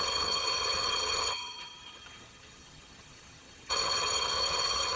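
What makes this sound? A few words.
telephone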